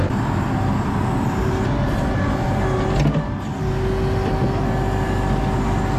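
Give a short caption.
ASV RT-40 compact track loader running under load, heard from inside its cab.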